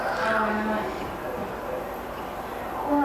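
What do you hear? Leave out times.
A long draw on a Genesis-style rebuildable-atomizer e-cigarette.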